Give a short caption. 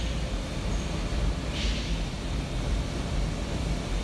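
Horizontal band saw running and cutting through a stainless steel pipe, a steady mechanical drone.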